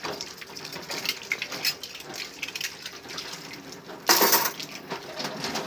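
Dishes being washed by hand in a stainless-steel sink under a running tap: water running and splashing with light clinks and knocks of dishware, and a louder, brief burst about three and a half seconds in.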